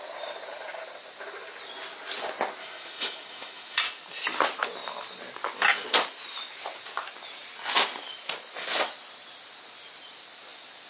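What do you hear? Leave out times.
Scattered metal clanks and clicks as vise grips and a red-hot steel bar clamped in a bench vise are worked, twisting the stock into an auger bit.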